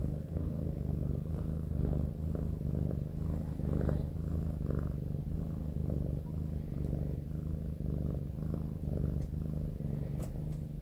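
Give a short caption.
Domestic cat purring steadily, close to the microphone.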